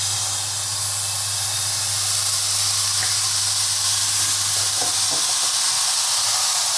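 Thin blini batter sizzling in a hot frying pan: a steady hiss that starts the moment the batter hits the pan and grows slightly louder as the pan is swirled.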